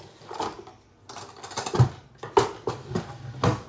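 Kitchen utensils being handled: a quick, irregular run of knocks and clatters, the loudest about two seconds in.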